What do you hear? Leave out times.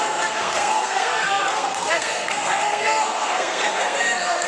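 Many overlapping voices of spectators and coaches calling out during a wrestling bout, with scattered thumps.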